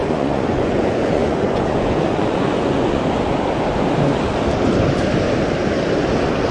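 River rapids rushing past an inflatable boat: a steady, unbroken wash of whitewater, with some wind on the microphone.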